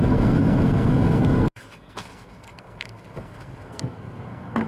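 Steady road and engine noise inside a moving car, heard through an open side window, cutting off abruptly about one and a half seconds in. Then quieter street background with a few light clicks and a sharper knock near the end as the car door stands open.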